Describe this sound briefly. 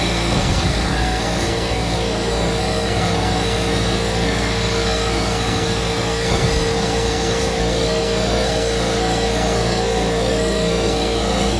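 DPF cleaning machine at work, spraying inside its steel cleaning chamber. It starts with quieter, uneven spraying and two surges.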